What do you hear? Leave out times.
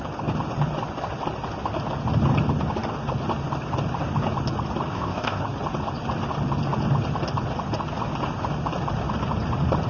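Rain falling steadily in a thunderstorm, a dense spatter of drops hitting a surface, while low rumbles of thunder swell and fade several times.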